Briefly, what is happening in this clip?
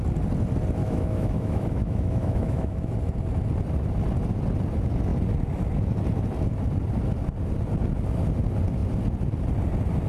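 Heavy wind noise on the microphone of a Yamaha MT-07 ridden at highway speed, about 120–145 km/h. The bike's parallel-twin engine drones steadily underneath in a high gear.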